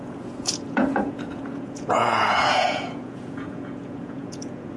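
A man lets out a loud, breathy sigh of about a second after knocking back a shot of liquor. A few short clicks and knocks come just before it.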